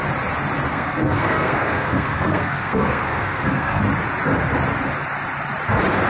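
Plastic injection machine running with a steady mechanical noise, broken by about five short clunks, the loudest near the end.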